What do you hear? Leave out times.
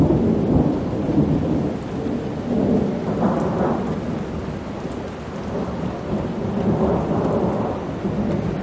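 Thunderstorm.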